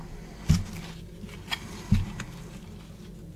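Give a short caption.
Masking tape being peeled off painted plastic model aircraft wings: short, quiet rustling pulls among scattered light clicks as the plastic parts and a small metal tool are handled.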